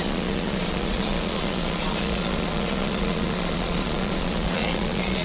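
Steady electrical hum of a stopped NS-74 metro car, with the passenger doors sliding shut about four and a half seconds in.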